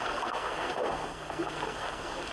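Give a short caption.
Canoe paddle dipping and pulling through calm water, with small splashes, drips and water lapping at the hull.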